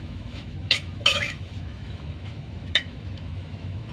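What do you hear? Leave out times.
Metal spoon scraping and knocking inside a clay mortar as the mackerel dip is scooped out, about a dozen sharp strokes.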